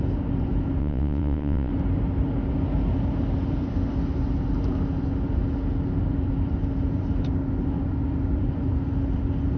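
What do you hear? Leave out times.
Car driving at a steady speed: continuous road and engine rumble with a steady low drone.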